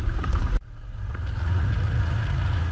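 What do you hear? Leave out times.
Side-by-side UTV engine running as the machine rolls over rough ground, with knocks and thumps.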